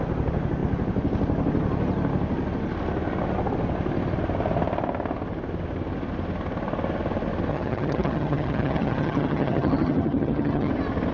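Military helicopters flying overhead, a tandem-rotor CH-47 Chinook slinging a giant flag among escort helicopters: a steady, fast rotor chop that swells slightly near the end.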